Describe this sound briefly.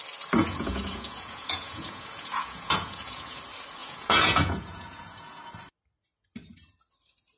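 Beef burger patty sizzling as it fries in oil in a stainless steel pot, with several sharp metal knocks against the pot.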